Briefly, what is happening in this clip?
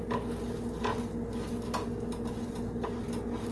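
Slotted spatula tapping and pressing a slice of bread onto eggs frying in a nonstick pan.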